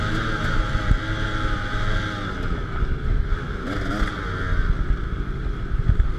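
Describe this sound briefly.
KTM 300 EXC two-stroke engine revving up and down as the dirt bike is ridden hard over rough cross-country track, with repeated rattles and knocks over the bumps.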